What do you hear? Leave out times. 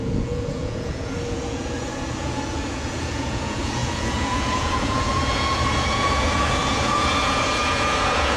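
Twin-engine widebody jet airliner's engines spooling up to takeoff thrust.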